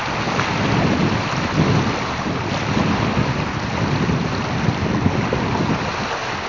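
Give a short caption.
Wind buffeting the microphone in uneven gusts, over small waves lapping and washing on a stony lakeshore.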